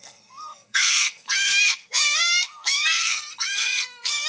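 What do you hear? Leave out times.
A husky puppy whines faintly.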